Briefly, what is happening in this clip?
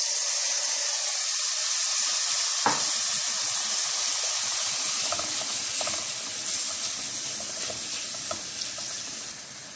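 Basmati rice poured into hot oil and garlic in a metal pot, sizzling as it hits the oil.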